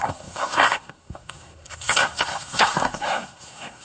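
Paper pages of a hardcover picture book being turned and handled: rustling and brushing with small taps, in a short bout at the start and a longer, louder one about two seconds in.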